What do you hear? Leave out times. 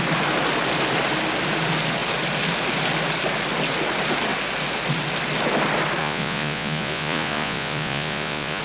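Steady rain falling, a dense even hiss.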